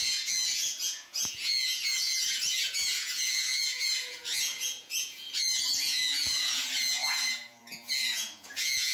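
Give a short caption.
Lories screeching and chattering almost without a break in shrill, high calls.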